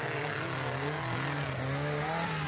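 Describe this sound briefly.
Off-road 4x4 engines revving hard, the pitch climbing and dropping again and again as the vehicles work up a dirt hill climb.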